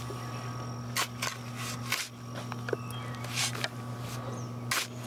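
Metal shovel digging into a soil pile and tipping soil onto rocks: several short, sharp scrapes spaced irregularly, over a steady low hum.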